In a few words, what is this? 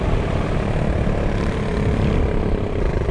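mini bike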